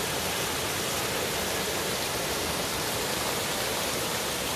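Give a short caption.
Mountain river pouring over a small rock cascade into a pool: a steady rush of white water.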